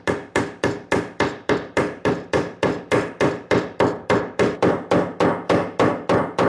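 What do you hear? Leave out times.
Metal-headed hammer driving glued wooden wedges into the split tops of a stool's through-tenoned legs, wedging the legs tight in the seat.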